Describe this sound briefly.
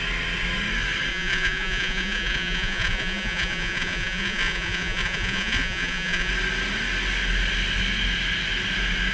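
A 440 super stock racing snowmobile's two-stroke engine held at high revs, a steady high-pitched drone, heard from on board the sled with wind rushing past.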